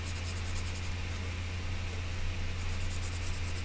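Felt-tip marker scribbling on paper, quick back-and-forth scratchy strokes colouring in a small shape, over a steady low hum.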